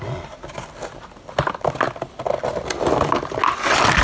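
A subscription tackle box being opened by hand: packaging crinkling and tearing, with scattered taps and clicks. It gets busier and louder in the last second and a half, then stops suddenly.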